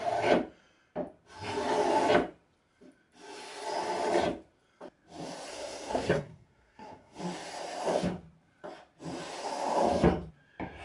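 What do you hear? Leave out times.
Hand plane cutting shavings from the ash mallet handle stock, a continuous scraping rasp.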